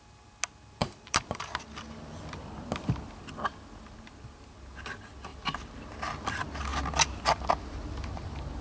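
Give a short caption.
Camcorder handling noise.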